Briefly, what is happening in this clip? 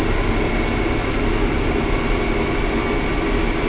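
KiHa 183-series diesel railcar's DML30HSI V12 diesel engine working under power in direct drive, heard from inside the car's vestibule, over steady rail and running noise. A whine climbs slowly in pitch as the train gathers speed.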